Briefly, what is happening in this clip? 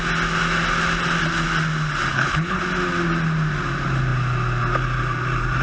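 Spec Racer Ford's four-cylinder race engine running hard at high, steady revs, its pitch dropping and climbing again a few times as the driver lifts and changes gear. Steady wind and road hiss runs under it.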